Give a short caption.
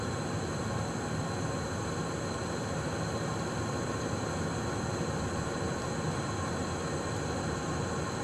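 Steady in-flight cockpit noise of a Cessna Citation Mustang light jet: its twin Pratt & Whitney PW615F turbofans and the rushing airflow make an even hum. A few constant high tones run over the hum.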